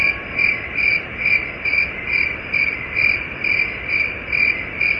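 Cricket chirping steadily, about two chirps a second, over a low hiss. It is the comic 'crickets' cue for no response.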